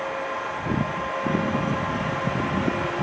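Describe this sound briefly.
Pesa Gama 111Ed electric locomotive hauling a freight train of steel coils as it approaches. It gives a steady whine of several tones over a rail rumble, growing steadily louder as it draws near.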